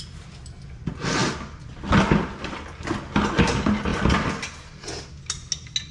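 Irregular knocks, clatter and scraping of hard parts and tools being handled during plumbing work at a kitchen sink, busiest in the middle and ending with a few sharp clicks.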